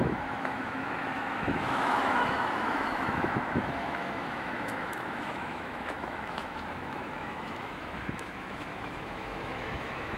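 Street traffic ambience, with a car passing about two seconds in and the noise then easing off.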